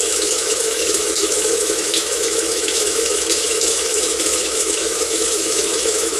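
Water running steadily from a tap into a sink, an even rush with a few faint ticks over it.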